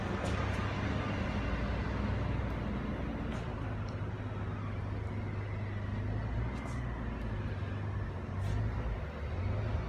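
Stick of chalk drawn across a concrete floor, a faint scratching over a steady low background rumble, with a few light ticks.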